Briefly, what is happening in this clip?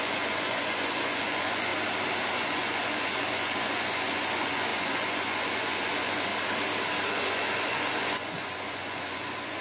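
Hair dryer blowing at its maximum power.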